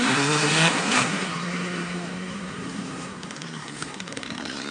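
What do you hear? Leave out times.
Motocross dirt bike engines revving hard in repeated surges.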